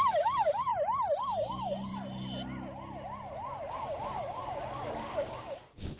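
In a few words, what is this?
siren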